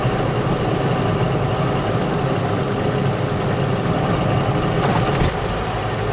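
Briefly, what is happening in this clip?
Steady engine and road rumble heard from inside a moving car's cabin on a wet road.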